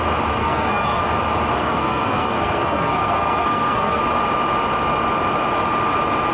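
Steady roar of vehicle engines and traffic, with a constant high-pitched whine running over it.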